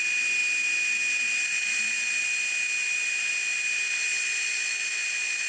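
Power drill spinning a diamond-coated core bit that grinds dry into a polished tile: a steady high whine over a hiss, with a brief falling squeal right at the start.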